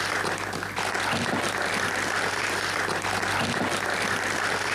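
Audience applauding, a dense even clatter of many hands that dips briefly about a second in, over a low steady electrical hum.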